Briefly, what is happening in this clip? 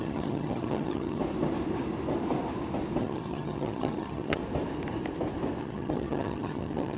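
A long, heavily loaded freight train of tank wagons rolling past: a steady rumble of wheels with clickety-clack over the rail joints. It is hauled by two Škoda class 181 electric locomotives.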